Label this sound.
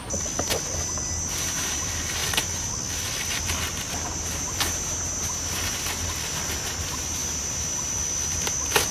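insect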